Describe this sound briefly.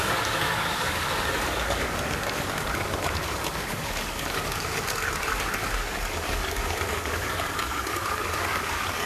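HO-scale model train rolling steadily along the track: a continuous rumble of small metal wheels on the rails with a few faint clicks, heard from on board one of the wagons.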